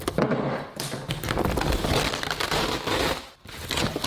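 Reflective foil insulation under the floor being pulled back and crumpled by hand, making an irregular run of crackles.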